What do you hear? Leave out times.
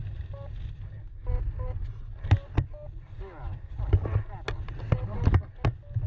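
Wind rushing over a helmet camera's microphone during a parachute descent, with a number of sharp cracks.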